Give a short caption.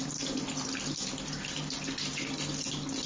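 Bathroom sink tap running, with water splashing over fingers and a wet tissue rubbed under the stream.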